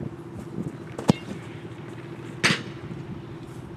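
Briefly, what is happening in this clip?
Steady drone of a motor vehicle's engine running.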